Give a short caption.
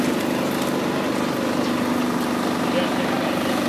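A steady droning hum over a haze of outdoor background noise, with faint distant voices and a few light clicks.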